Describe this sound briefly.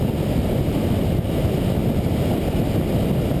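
Yamaha MT-09 Tracer's three-cylinder engine running at speed under a steady rush of wind on the microphone, without a break.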